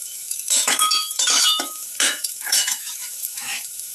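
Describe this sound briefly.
A perforated metal spatula scraping and clinking against a stainless steel pan as garlic cloves are stirred in hot oil, with a faint sizzle underneath.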